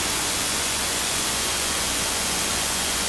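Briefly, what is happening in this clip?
Steady hiss from a light aircraft's intercom audio feed, recorded with one volume set too high, with a faint high whine and a low hum beneath it.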